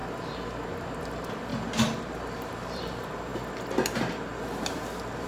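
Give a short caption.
A metal spoon clinking a few times against a stainless steel pot as the soup ingredients are stirred.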